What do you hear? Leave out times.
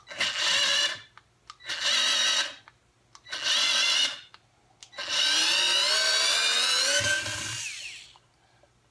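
WORX WX240 4V cordless screwdriver running in reverse to back a long wood screw out of a board. There are five short bursts of motor and gear whine.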